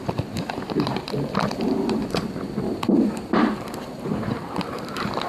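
Foil booster-pack wrapper crinkling faintly as fingers pick at its crimped top seal, with a few sharper crackles.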